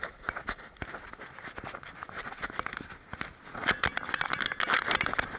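Scraping and crackling of a dog-mounted camera rubbing against a black German shepherd's fur as the dog moves across rough moorland grass: scattered clicks at first, then a dense burst of loud crackles about three and a half seconds in.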